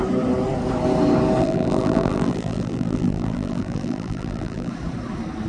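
Road traffic passing: a vehicle engine's steady droning hum that fades after about two and a half seconds, over a continuous low rumble.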